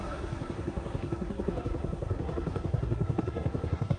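Black Hawk-style military helicopter flying past low, its main rotor beating in rapid, even pulses with a steady high whine above.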